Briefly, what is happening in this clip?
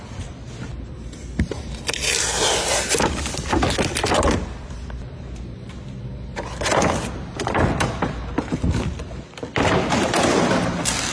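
Protective masking tape and plastic film being peeled off a new car's door jamb and sill: repeated short ripping and crinkling strokes in clusters.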